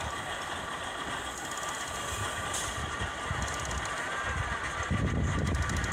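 Narrow-gauge steam locomotive 'Duncan' moving slowly, with a steady hiss, a few light clicks and ticks, and a louder stretch of low rumbling about five seconds in.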